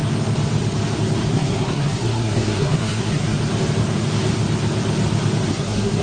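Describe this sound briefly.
A motorboat's engines running steadily under way, a low, even drone with a steady hiss over it.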